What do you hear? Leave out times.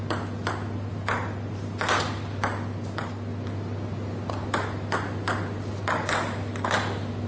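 Table tennis ball clicking off racket and table in three quick runs of sharp ticks, one run per reverse short serve with side-topspin. A steady low hum lies underneath.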